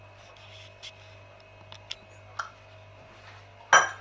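Hand mixing damp rice flour in a stainless steel bowl: faint rustling with a few light clicks, then near the end one sharp, ringing clink against the steel bowl.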